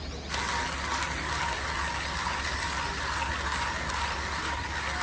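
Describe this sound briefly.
1Zpresso hand coffee grinder grinding beans: a steady gritty crunching from the burrs as the handle is cranked.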